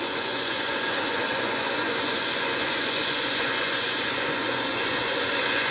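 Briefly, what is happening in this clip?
Eurocopter EC135 rescue helicopter running on the ground, its twin turbine engines giving a steady high whine and hiss over the noise of the turning rotor, growing slightly louder.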